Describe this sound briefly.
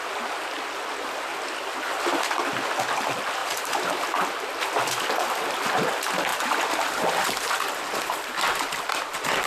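River water flowing steadily.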